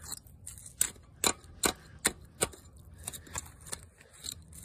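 Hammer tapping at the corroded piston and rust in an open cylinder of a Wisconsin V4 air-cooled engine: a string of sharp, uneven knocks, about two to three a second, loudest around the middle.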